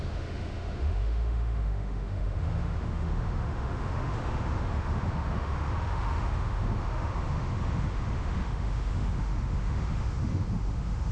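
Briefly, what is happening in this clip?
Car driving through city streets: a steady low rumble of engine and road noise.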